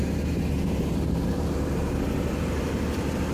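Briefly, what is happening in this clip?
A fishing boat's engine running steadily as the boat travels, a constant low hum.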